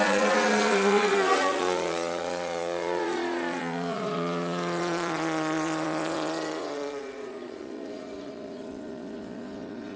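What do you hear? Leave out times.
Small propeller airplane's engine buzzing at steady high revs as it flies passes overhead.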